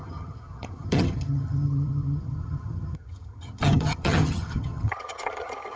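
Handling noise from a 3D printer's build plate: a single knock about half a second in, then a couple of louder clacks around three and a half seconds in as the flexible Bambu Cool Plate is lifted off the printer's bed. After that comes faint scratchy rubbing as a glue stick is spread over the plate.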